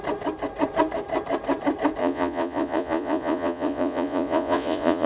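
Small homemade CNC lathe plunging a 2 mm wide grooving tool into 16 mm S45C steel bar turning at 350 rpm. The cut makes a faint rhythmic noise, about six pulses a second, once per turn of the spindle, with a thin high whine over it.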